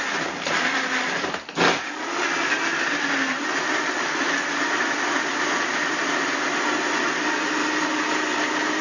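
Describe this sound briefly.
Vitamix blender running steadily, crushing ice cubes with peeled oranges and sugar into sorbet.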